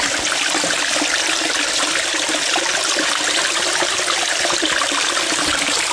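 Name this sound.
stream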